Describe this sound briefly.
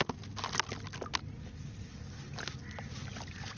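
Moulded lump of charcoal ash crumbling in the hands into a tub of water: gritty crunching and crackling, with trickling and splashing as the pieces drop into the water.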